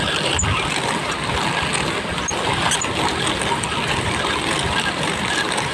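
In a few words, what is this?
ambient noise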